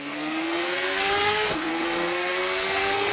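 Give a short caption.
Onboard sound of a 2006 Suzuki GSX-R750's inline-four engine on an acceleration run. First it runs low, with a string of thumps coming faster and faster.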